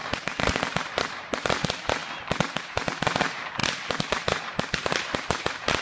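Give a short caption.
A long string of small firecrackers going off.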